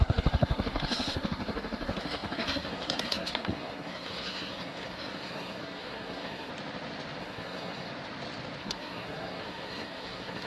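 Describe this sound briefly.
Modern Fan Co Cirrus Hugger 52-inch three-blade ceiling fan with a General Electric stack motor running on high speed, its blades giving a fast pulsing whoosh of air.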